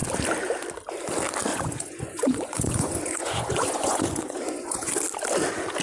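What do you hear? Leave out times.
Wet nylon gill net being hauled over the side of a small boat, water sloshing, splashing and trickling off the mesh in irregular small splashes and rustles.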